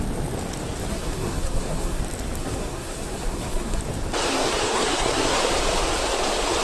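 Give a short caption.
Wind rumbling on the microphone while a wood bonfire crackles, with a few sharp pops.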